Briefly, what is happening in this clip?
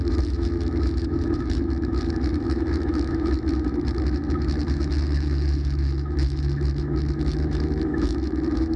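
Dirt-track race car's engine running hard, heard from inside the cockpit. Its pitch wavers and rises as the car laps the track.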